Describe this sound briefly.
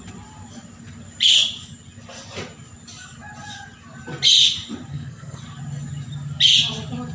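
Outdoor birdsong.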